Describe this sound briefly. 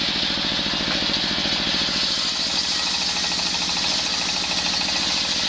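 Belt-driven table circular saw running steadily while ripping long coconut-wood boards into rafters. Two long cuts, each a harsher hiss of blade through wood.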